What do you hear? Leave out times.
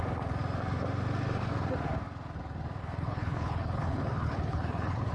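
Yamaha R15's single-cylinder engine running as the bike is ridden, heard from the rider's seat.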